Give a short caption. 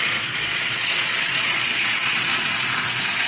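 Motor and gears of a battery-powered Tomy/Trackmaster Toby toy engine running as it pulls coaches along plastic track.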